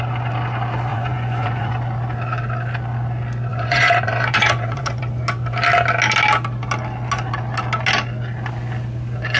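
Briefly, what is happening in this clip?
Marbles rolling and clattering through a plastic marble run's funnel bowls and tracks.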